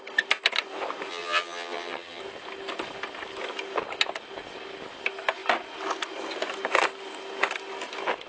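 Irregular clicks, knocks and rattles of fittings and covers being handled and pulled off inside a truck cab, over a steady faint hum.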